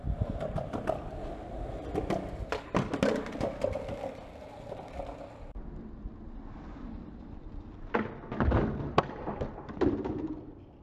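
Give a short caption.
Skateboard wheels rolling over rough concrete, broken by repeated sharp clacks and slaps of the deck and tail striking the ground during ollie attempts.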